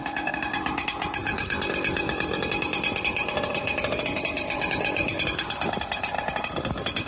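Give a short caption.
Ported Husqvarna 395XP two-stroke chainsaw idling steadily.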